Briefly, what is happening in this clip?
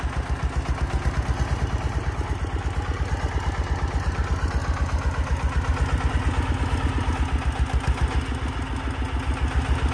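Công nông farm truck's single-cylinder diesel engine chugging with a rapid, even firing beat as it hauls a full load of soil over rough ploughed ground.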